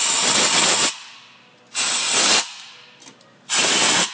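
Compressed-air blow gun blasting out the spark plug wells in three bursts of hissing air: the first about a second long, the next two shorter. It is clearing debris from the wells before the ignition coils go back in.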